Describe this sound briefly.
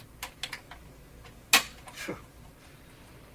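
Irregular mechanical clicks and clacks from the Bang & Olufsen Beocord 2000 De Luxe reel-to-reel tape recorder's transport mechanism, its sliding metal plates and levers worked by hand with the power off.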